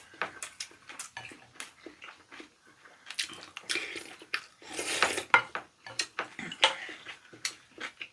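Mukbang eating sounds: spoons clicking and scraping against ceramic bowls, with wet chewing and smacking of kimchi fried rice. A denser stretch of wet mouth noise comes about five seconds in.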